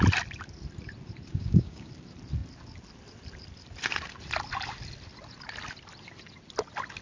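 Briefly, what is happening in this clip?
Intermittent water splashes and trickling with a few dull knocks.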